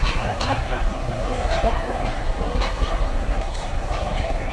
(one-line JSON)
{"title": "Woods along Yasugawa in Hayashi, Rittō-shi, Shiga-ken, Japan - Great Cormorants Nesting", "date": "2018-04-21 12:58:00", "description": "Great Cormorants (カワウ) nesting high in trees along Yasugawa (river) in Rittō City, Shiga Prefecture, Japan. We can also hear great egrets nesting nearby, as well other birds and some human activity.\nThis recording was made with a Sony PCM-M10 recorder and a pair of small omnidirectional mics tied to a tree. Post-processing with Audacity on Fedora Linux included only trimming and fade-in/fade-out (no compression or EQ).", "latitude": "35.04", "longitude": "136.02", "altitude": "122", "timezone": "Asia/Tokyo"}